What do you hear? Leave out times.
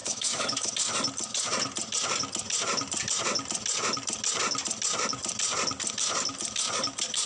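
Old 20 hp black desi diesel engine running steadily.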